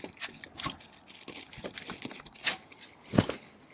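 Metallic clicks and rattles from a Grand Power Stribog SP9A3G 9mm carbine being worked by hand to clear a failure to feed: the Magpul magazine presents the round too low, so it hits the feed ramp. There is one louder clack about three and a half seconds in.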